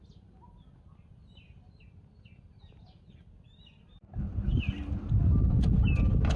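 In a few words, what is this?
mortar and pestle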